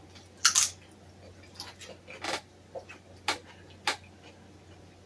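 Crunching bites and chews of a crisp tortilla chip: about six short, sharp crunches over roughly four seconds, the first one the loudest.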